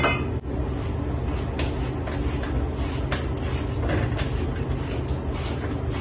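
Kitchen food preparation: a steady low hum under a few light clicks and scrapes as green plantains are handled over a bowl at the counter.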